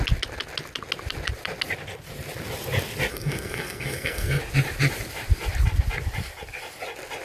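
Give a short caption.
Japanese Spitz dogs panting steadily.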